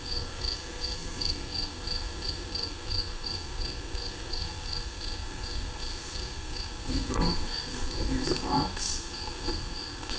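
Steady high insect chirping, about three chirps a second. Over the last few seconds there are knocks and rustles of the cardboard hobby box being handled, the loudest a single sharp knock near the end.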